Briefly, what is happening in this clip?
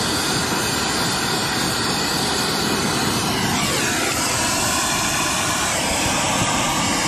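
Oxy-acetylene torch flame burning with a steady, loud rushing hiss while brazing a copper refrigerant line at an air-conditioner condenser's service valve, its tone sweeping slowly as the flame is moved.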